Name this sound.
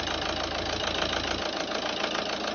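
diesel engine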